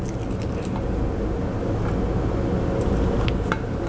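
A steady low rumble, slowly growing louder, under the quiet work of ricotta cheese mixture being spooned onto lasagna noodles in a baking dish, with a couple of light clicks near the end.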